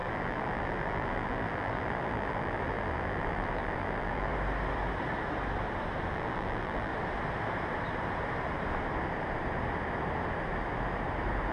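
Steady rushing noise with no distinct events, unchanging in level throughout.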